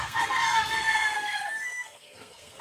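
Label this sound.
rooster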